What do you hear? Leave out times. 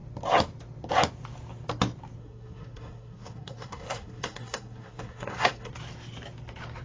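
Sealed trading-card pack wrappers crinkling and tearing open, with cards and packs being handled: scattered short clicks and rustles over a steady low hum.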